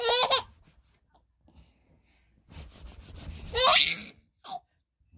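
A baby laughing and squealing in two high-pitched bursts: a short one at the start and a longer one about three seconds in that rises in pitch.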